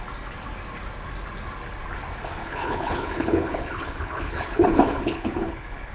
Sound effects > Objects / House appliances
Toilet Flush
bathroom, house, toilet, indoor, flushing, flush